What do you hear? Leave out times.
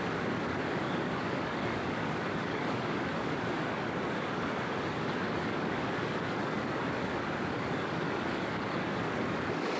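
Shallow mountain river rushing steadily over stones and small rapids.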